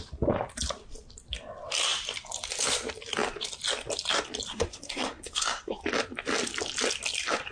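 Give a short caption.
A person eating thick noodles and cheese-sauced dumplings by hand: wet slurping, chewing and lip smacking in an irregular run of short clicks and smacks.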